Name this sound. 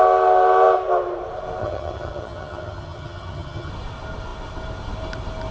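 steam locomotive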